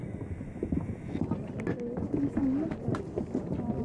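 Irregular sharp clicks and knocks, with a person's voice faintly in the background.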